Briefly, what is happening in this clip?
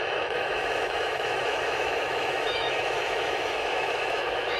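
Steady engine-running sound from the 1:16 RC Pershing tank's sound unit, coming thin and bass-less through its small speaker.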